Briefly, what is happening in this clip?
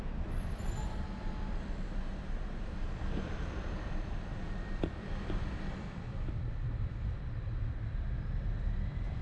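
Tourist road train's engine and rolling noise, a steady low rumble as it drives through town streets.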